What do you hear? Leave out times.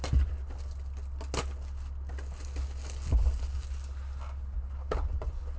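A 2019-20 Upper Deck Allure hockey card box being unwrapped and opened: wrapper tearing and crinkling in stretches, with scattered sharp taps and knocks as the box and packs are handled. A steady low hum runs underneath.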